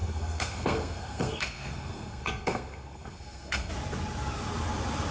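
Heavy butcher's cleaver chopping beef on a thick wooden chopping block: about eight sharp chops, several coming in quick pairs.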